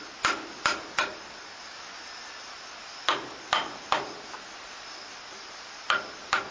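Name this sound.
hammer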